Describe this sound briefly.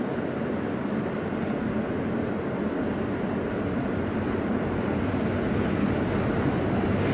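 Siemens R160B subway car running through a tunnel, heard from inside the car.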